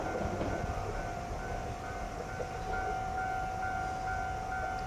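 Japanese level-crossing warning bell ringing in a steady on-off pattern about twice a second, over a fainter steady tone. Both stop together about four and a half seconds in as the train clears the crossing, with the train's running sound fading underneath.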